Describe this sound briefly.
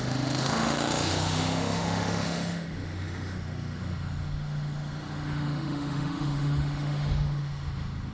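Stock car engine running at speed on a short oval track.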